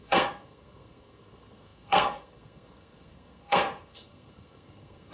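Wooden drumsticks striking a drum practice pad four times, slow and evenly spaced just under two seconds apart, each stroke a single sharp crack that dies away quickly.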